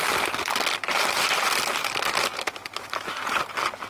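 Rustling and crinkling of sarees being handled and unfolded, a dense run of crackly rustles that is loudest in the first two seconds.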